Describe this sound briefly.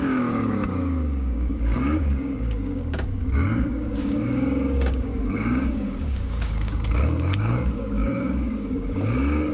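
Nissan-based rock crawler's engine running and revving up and down as the rig crawls off-road, with scattered knocks and scrapes throughout.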